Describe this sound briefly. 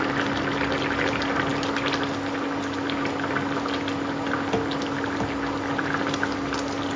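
Beef rendang sauce simmering and bubbling in a non-stick frying pan, stirred with a wooden spoon.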